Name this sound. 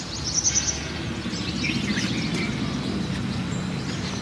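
bird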